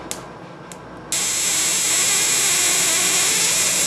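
High-voltage DC arc from an Acopian 10 kV power supply jumping between two alligator clips. It strikes suddenly about a second in after a few faint clicks, then burns as a steady, loud hissing buzz.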